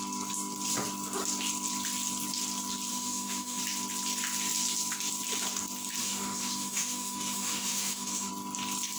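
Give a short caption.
Electric soybean grinder running with a steady motor hum as it grinds soaked soybeans with water into soy milk, with the sound of liquid running through it and a few light knocks.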